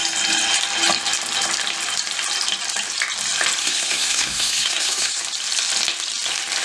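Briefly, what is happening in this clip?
Raw chicken pieces frying in hot oil in a frying pan.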